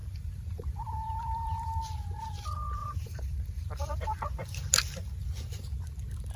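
Backyard chickens calling and clucking: about half a second in, one long drawn-out call that steps up in pitch near its end, then a quick run of short clucks and a single sharp click.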